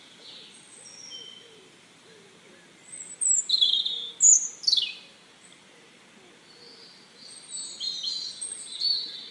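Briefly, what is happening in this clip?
Birds chirping and singing in short, high calls and trills, several different calls overlapping, coming in clusters with brief quieter gaps between them.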